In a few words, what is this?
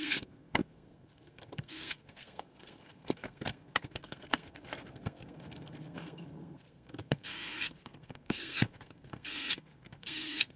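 electric screwdriver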